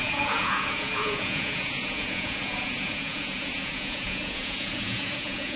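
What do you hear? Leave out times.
Gravity-feed compressed-air spray gun hissing steadily as it sprays a wood finish.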